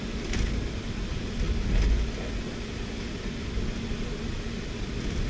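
Low, steady background rumble with a faint swell about two seconds in, and a couple of faint small clicks.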